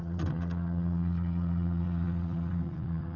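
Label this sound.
motor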